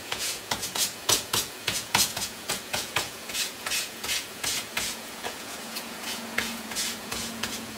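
Cloth rubbing paint over painter's tape on a puzzle piece: faint, quick scuffing strokes about three or four a second, thinning out after about five seconds.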